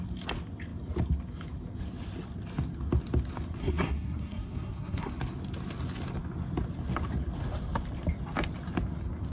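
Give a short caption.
Young Greek tortoise biting at a komatsuna leaf and shuffling over coconut-husk chip bedding: faint, scattered clicks and crackles, a few sharper ticks among them.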